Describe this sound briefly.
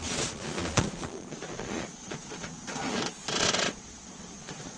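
Cardboard shipping box being handled and a rolled-up bumper pulled out of it: flaps and packing rustling and scraping.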